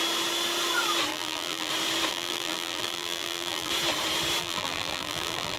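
Magic Bullet Mini blender motor running steadily as it blends frozen fruit with no liquid added. Its pitch dips a little about four and a half seconds in as the blade loads, then recovers.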